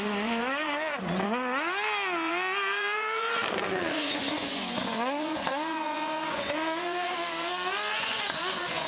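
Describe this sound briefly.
Formula SAE race car engine revving up and dropping back again and again.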